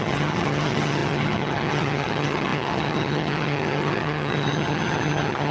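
A steady rushing background noise with a low hum under it, and a single sharp click about five and a half seconds in.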